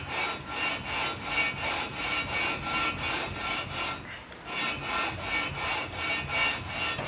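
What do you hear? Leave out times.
Aluminum cylinder head being pushed back and forth over sandpaper on a flat table saw top, resurfacing its gasket face by hand.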